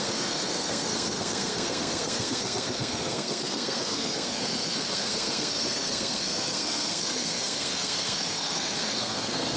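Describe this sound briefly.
Helicopter engine and rotor running steadily, heard from inside the cabin: a loud, even rush with a steady high whine over it.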